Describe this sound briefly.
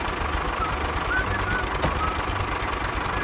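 Tractor engine sound running steadily with a fast, even beat, with a few short faint chirps over it.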